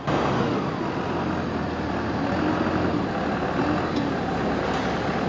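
Steady din of a truck chassis assembly hall: an even noise of machinery and air, with a few faint clicks.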